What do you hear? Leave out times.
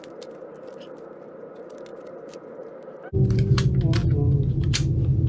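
Light clicks and taps from handling a laptop RAM stick and its plastic case over the open laptop.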